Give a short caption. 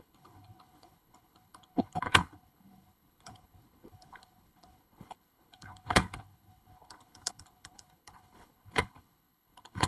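Scattered faint clicks and taps from writing on a tablet with a stylus, with four louder taps spread through.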